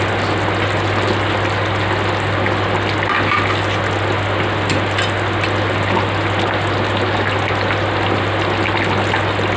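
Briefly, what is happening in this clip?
Rendang sauce with chicken pieces simmering in a wok, a faint steady bubbling over a low hum. A few times the metal spatula stirs and knocks against the pan.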